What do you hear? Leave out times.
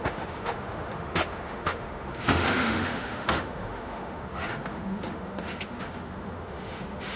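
Scattered light knocks and handling noises as a potted bonsai is carried.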